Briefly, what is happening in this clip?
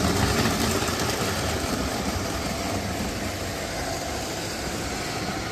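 Lionel O-gauge model trains running on three-rail tinplate track.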